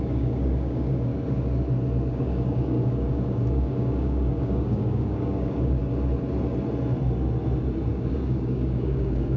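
Steady low drone of a turboprop airliner's running machinery, heard from inside the cabin while the aircraft is on the ground after landing, with a faint hum that shifts a little in pitch midway through.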